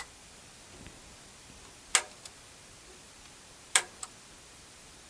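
Sharp clicks over faint steady hiss: one soon after the start, then two louder clicks about two seconds apart, each followed a moment later by a softer second click.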